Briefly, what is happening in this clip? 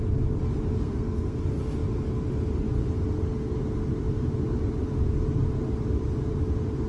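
Inside a Class 450 Desiro electric multiple unit under way: a steady low rumble of the wheels and running gear on the track.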